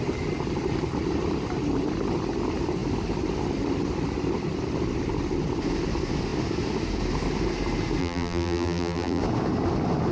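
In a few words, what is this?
fountain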